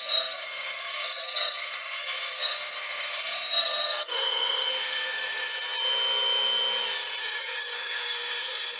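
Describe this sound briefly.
A steady low hum.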